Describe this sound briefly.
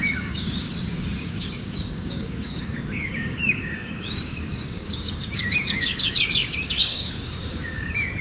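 Birds chirping and singing.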